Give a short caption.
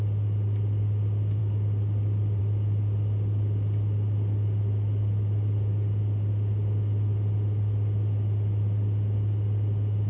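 Steady cabin drone of a Bombardier CRJ700 jet in flight: a strong, even low hum from its rear-mounted GE CF34 turbofans mixed with the rush of air past the fuselage, unchanging throughout.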